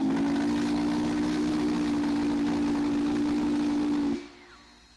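Union Pacific No. 844's steam whistle blowing one long blast of about four seconds: a steady chord of several close tones over a rush of steam hiss, starting abruptly and cutting off sharply.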